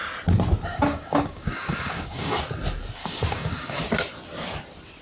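A few sharp knocks and some scratchy scraping as wood and a tool are handled at a cupboard frame. The loudest knock is about half a second in, two more follow within the next second, and another comes near the end.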